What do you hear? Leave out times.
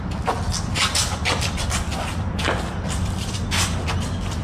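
Quick, irregular scuffing footsteps and shuffling of two people moving about as they spar, over a steady low rumble.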